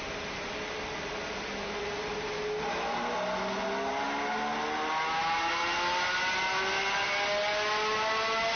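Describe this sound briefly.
2014 Aston Martin Vanquish V12 with an aftermarket exhaust, headers and race catalysts, running a pull on a chassis dyno.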